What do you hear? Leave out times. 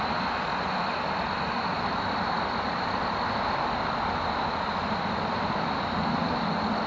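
Distant road traffic, a steady wash of noise that swells and ebbs slowly.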